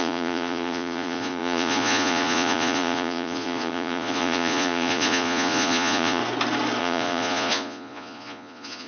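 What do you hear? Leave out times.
Drill press motor running steadily while a quarter-inch bit bores a centre hole through quarter-inch oak.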